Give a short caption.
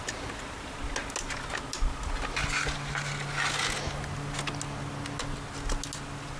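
Hand tools clicking and clinking at irregular intervals while spark plugs and ignition coils are worked on.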